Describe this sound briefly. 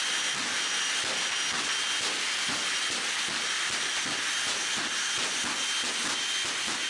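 Jet engines of jet-powered drag-show 'trains' running hard: a loud, steady hiss full of crackle, with a thin high whine through it.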